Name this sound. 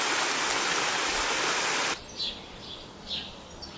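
stream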